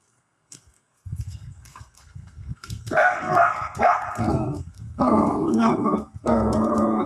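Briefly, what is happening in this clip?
Jack Russell terrier puppy starts with a low growl.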